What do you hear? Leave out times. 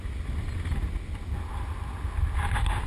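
Wind rushing over the microphone and water hissing under a kiteboard riding across the sea.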